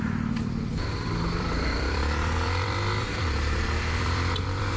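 Motorcycle engine pulling away from a junction, its pitch rising as it accelerates, then dropping at a gear change about three seconds in and running steadily after. Wind rushes over the microphone once it is under way.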